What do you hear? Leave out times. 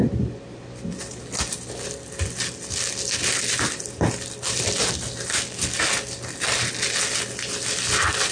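Plastic cling wrap crinkling and crackling in quick bursts as hands wrap it tightly around rolls of raw pork.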